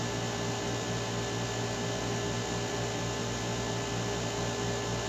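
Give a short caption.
A steady low hum with an even hiss behind it, unchanging throughout, with no distinct events.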